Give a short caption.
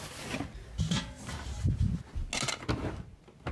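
Rummaging through a wooden dresser drawer full of clothes: irregular knocks and clicks of wood and handled objects, with rustling of fabric.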